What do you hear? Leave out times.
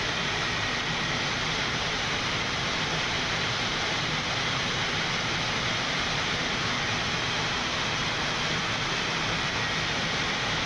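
Steady flight-deck noise of a Boeing 787 on final approach: an even rush of air and engine noise with the landing gear down and flaps at 25.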